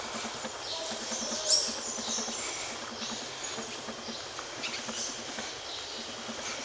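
Small birds chirping in street trees over a steady outdoor background, with one sharper, louder call about two seconds in.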